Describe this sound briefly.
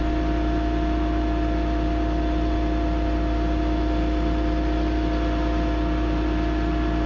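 Caterpillar C7 diesel engine of a bucket truck running steadily, powering the hydraulics while the aerial boom moves. It makes an even drone with a constant hum over it and no changes in speed.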